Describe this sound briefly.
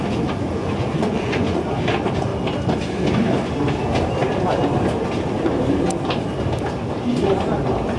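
Subway train at a station platform pulling away.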